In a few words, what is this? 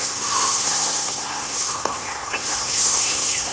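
sizzling food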